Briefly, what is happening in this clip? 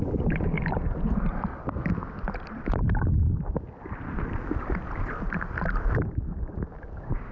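River water splashing and sloshing around a hand-held camera as a swimmer moves through a pool.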